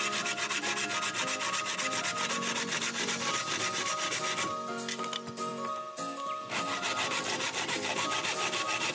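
Handsaw cutting a thin wooden batten with quick, regular back-and-forth strokes. The sawing stops for about two seconds around the middle, then resumes.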